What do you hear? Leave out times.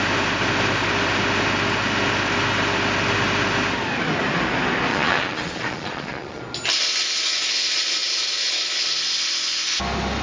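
Nissan forklift engine running steadily with a low hum.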